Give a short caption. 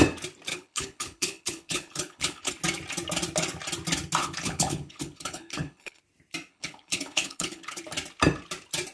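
Metal balloon whisk beating an egg-and-milk mixture in a glass bowl: rapid, steady clinking of the wires against the glass with a liquid slosh.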